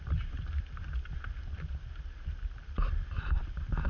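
Footsteps of several trail runners going past on a dirt forest path, with a few heavier footfalls about two and a half to three and a half seconds in, over a low wind rumble on the microphone.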